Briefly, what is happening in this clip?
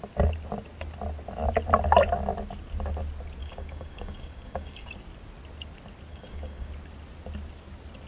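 Muffled water sloshing and splashing heard through an underwater camera housing over a low, steady rumble.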